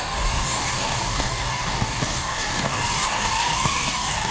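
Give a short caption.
Electric drive motor and gears of an RC4WD Bully 2 radio-controlled rock crawler whining, the pitch rising and falling with the throttle as it crawls over snow and rocks.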